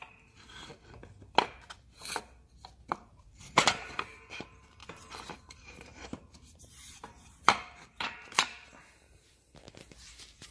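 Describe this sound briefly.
Wooden spacer blocks and a PVC pipe spacer being fitted by hand onto the steel bars of a dolly foot brake: irregular sharp knocks and clacks, about eight, with rubbing and handling noise between them.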